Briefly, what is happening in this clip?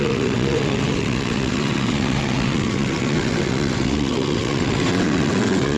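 Gasoline engine of an old Ford cab-over fire truck idling steadily, running again after sitting unused in storage for over two years.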